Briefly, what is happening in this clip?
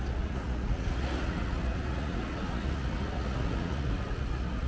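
Steady city street traffic noise: cars, taxis and motorcycles running and passing.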